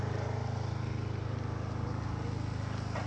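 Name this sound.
engine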